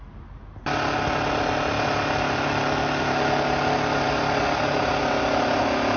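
A battery-powered power tool starts suddenly about a second in and runs steadily and loudly, a continuous machine whine with several steady tones.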